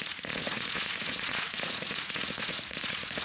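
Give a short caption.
Blackboxx Mega Vulkan-Feuersäule crackling fountain burning: a dense, rapid stream of small crackling pops.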